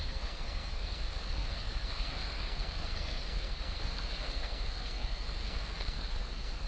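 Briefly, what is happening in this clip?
Steady wind rumble on the microphone, with a hiss of sea water and slush ice along a rocky shore.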